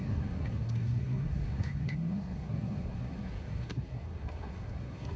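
Road traffic: a motor vehicle engine running, its low pitch rising slowly over a couple of seconds, over a steady rumble. There is a sharp click about three and a half seconds in.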